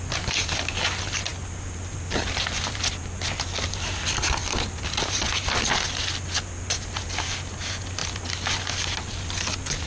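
Paper rustling, crinkling and light tapping as journal pages are turned and paper pieces are handled, with a denser burst of rustling about six seconds in.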